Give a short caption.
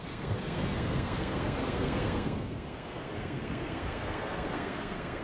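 Ocean surf breaking and washing through the shallows, with wind rumbling on the microphone.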